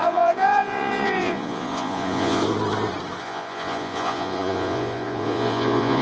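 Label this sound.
car engine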